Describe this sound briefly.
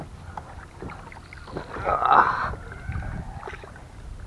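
Water sloshing against a small fishing boat.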